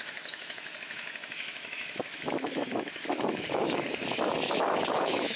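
Rapid, irregular rattling and knocking from a hooked gurnard being reeled in to the surface. It starts about two seconds in and grows louder toward the end.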